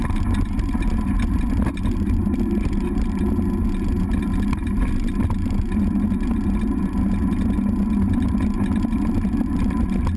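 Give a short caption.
Dog scooter rolling fast over a gravel track: a steady, loud rumble of the wheels and frame vibration, picked up by a camera mounted on the handlebars.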